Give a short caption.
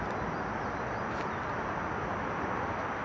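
Steady road-traffic noise.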